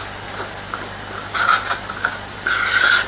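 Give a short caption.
Vegetable peeler scraping strips of skin off a raw butternut squash: three faint scraping strokes, the last one longer.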